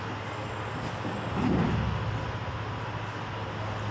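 One dull thud of a body landing on the tatami practice mats, a little before halfway, over a steady low hum.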